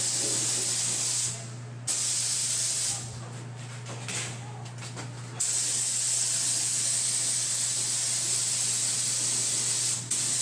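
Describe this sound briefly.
Gravity-feed air spray gun spraying paint.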